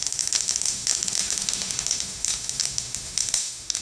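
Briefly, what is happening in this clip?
Cumin and fenugreek seeds crackling in hot oil in a kadhai.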